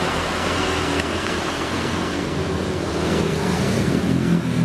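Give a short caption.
Motor traffic passing close by.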